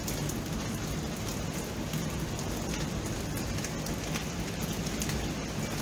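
Steady rain falling, an even hiss with many small drops ticking through it.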